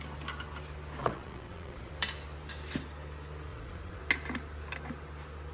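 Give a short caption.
Steel-on-steel clinks and knocks as a liquid-nitrogen-chilled bearing race is handled and set into a bus wheel hub, ending in a quick run of about six sharp metallic taps as it is seated.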